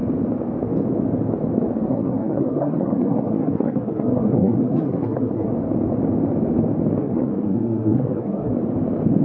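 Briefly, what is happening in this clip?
Heavy rain heard from inside a room through a window: a steady, muffled rush with little hiss, with a few faint ticks scattered through it.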